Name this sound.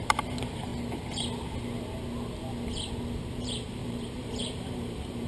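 animal call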